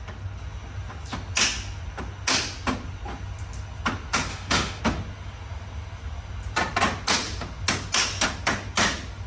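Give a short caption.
Plastic retaining tabs of a BMW 8 Series kidney grille clicking into the front bumper as the grille is pressed home. The clicks are sharp.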